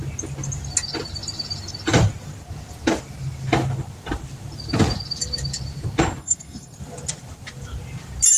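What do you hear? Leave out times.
Tools being handled and rummaged through while a socket is searched for.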